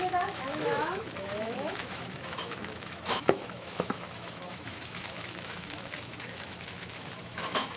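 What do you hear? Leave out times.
Food sizzling as it fries on a street-stall cooktop, with sharp clinks of metal cooking utensils several times.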